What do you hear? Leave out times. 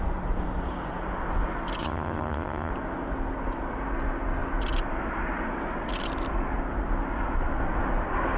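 Business jet's twin rear-mounted turbofan engines on final approach: a steady rushing jet noise with a deep low rumble.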